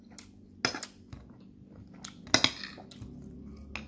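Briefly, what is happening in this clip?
A metal fork clinking and scraping against a plate of rice, in scattered sharp clinks, a few of them loud, with chewing and mouth sounds between them. A faint steady hum lies underneath.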